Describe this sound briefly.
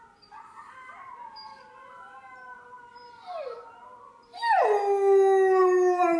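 German Shepherd howling.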